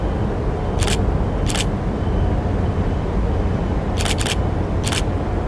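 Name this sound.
clicks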